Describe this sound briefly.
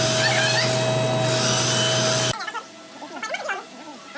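Handheld electric belt sander running steadily on hardwood.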